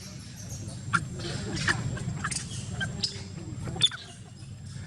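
Long-tailed macaques giving short, sharp high squeaks and chirps, roughly one a second, some dropping quickly in pitch.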